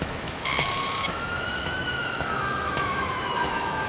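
A siren wailing in one slow sweep, its pitch rising a little and then falling away. A short burst of static hiss comes under it about three-quarters of a second in, with a few faint clicks.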